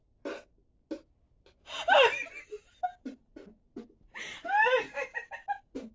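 Women laughing: a few short bursts, then two longer laughs with a wavering pitch, about two and four and a half seconds in, the first the loudest.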